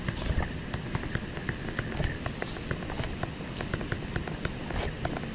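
Stylus writing on a tablet screen: light, irregular tapping and scratching as the pen tip strikes and moves across the glass, several small clicks a second.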